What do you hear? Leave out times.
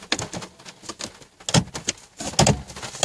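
Small screwdriver driving screws back into the stereo mounting in a car dashboard: irregular small clicks, scrapes and rattles of metal against plastic.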